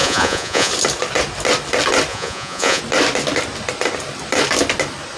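Stainless-steel mesh sieve knocked against the rim of a plastic tub to shake off superworms clinging to the mesh: a run of irregular sharp taps, the loudest near the end.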